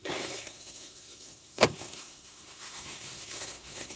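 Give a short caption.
Irregular crinkling and rustling of a crumpled foil wrapper as crushed naphthalene powder is handled, with a few sharp crackles.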